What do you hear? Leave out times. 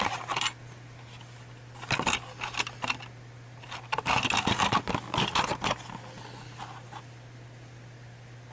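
Plastic blister pack of a toy train being handled and opened.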